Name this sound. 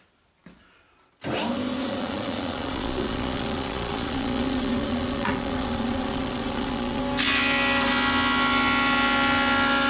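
planer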